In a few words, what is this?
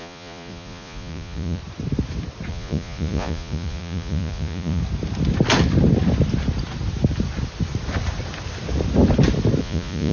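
fumarole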